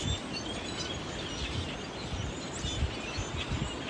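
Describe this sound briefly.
Outdoor background noise: a steady low hum with faint bird chirps scattered through it.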